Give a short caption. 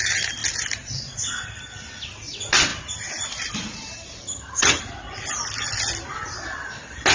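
A knife chopping into the husk of a young yellow coconut held against a log: six sharp strokes at uneven intervals, the last two close together, with rustling between strokes and faint bird chirps.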